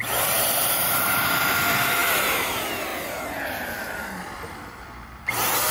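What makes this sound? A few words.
paint sprayer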